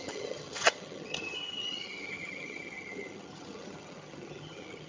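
Small birds chirping, with one high, wavering trill lasting about a second and a half. Over the first second and a half there are a few sharp clicks, the loudest about a second in.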